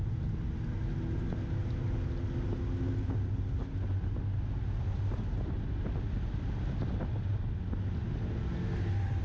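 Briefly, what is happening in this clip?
Mazda MX-5's four-cylinder engine driven hard, its pitch climbing and falling several times as it accelerates and eases off, under heavy wind and road noise inside the cabin.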